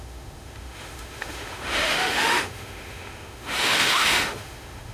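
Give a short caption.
Two breaths blown onto a piece of smouldering tinder to feed the ember.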